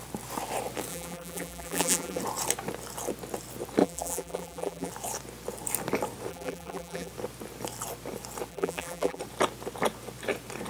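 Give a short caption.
Close-miked chewing of crusty bread: irregular crunches and small crackles of the baked crust between bites, with soft, wet mouth sounds.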